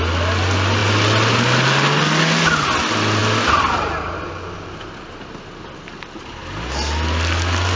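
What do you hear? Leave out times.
Mitsubishi Pajero Mini's small 660 cc engine revving in about six separate bursts, the pitch climbing in each one before it drops back. The vehicle is bogged down in deep mud and is trying to drive out.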